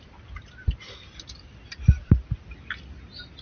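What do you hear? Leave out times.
Eating by hand from steel plates: fingers mixing and scooping rice, chewing, and sharp clicks and knocks of hands and steel dishes.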